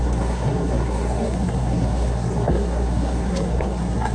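A spatula folding a thick pudding mixture in a glass mixing bowl, with two short knocks against the glass about a second apart, over a steady low hum.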